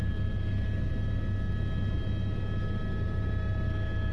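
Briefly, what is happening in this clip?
Helicopter turbine and rotor noise heard from inside the cabin during take-off: a loud, steady low drone with several steady high-pitched whining tones over it.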